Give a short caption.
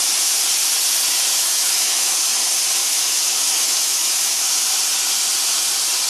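Steady low hum with a few clicks.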